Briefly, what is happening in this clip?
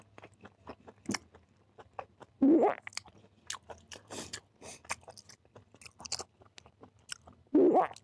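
Close-miked wet chewing and lip-smacking of a mouthful of rice and chicken curry eaten by hand, a steady stream of small clicks and squelches.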